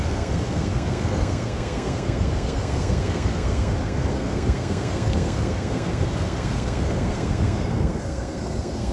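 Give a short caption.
Water rushing over a small rock waterfall.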